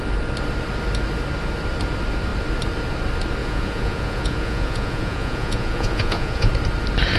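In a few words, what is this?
computer mouse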